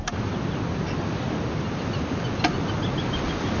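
Steady background noise of outdoor ambience, like a distant hum of traffic, with a sharp click a little past halfway and a few faint high chirps just after it.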